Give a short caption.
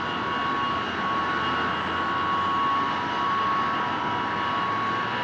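DC-8 jetliner's jet engines running loud and steady, with a high turbine whine over the rush of exhaust.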